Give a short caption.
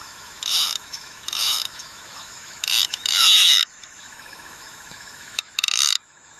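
Fishing reel clicking.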